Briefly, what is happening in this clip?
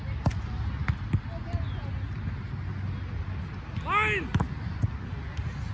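Volleyball rally on grass: repeated sharp slaps of hands and forearms on the ball.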